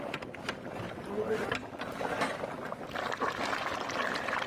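Large pot of goat curry bubbling in an iron kadai over a wood fire, with scattered pops and crackles. From about three seconds in, a metal ladle stirs through the thick gravy and the bubbling and sloshing grow denser.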